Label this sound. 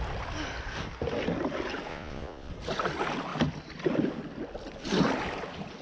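kayak paddle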